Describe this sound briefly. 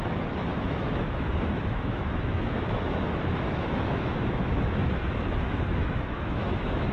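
Steady wind noise buffeting the microphone of a camera riding along on a moving bicycle, with road rumble underneath.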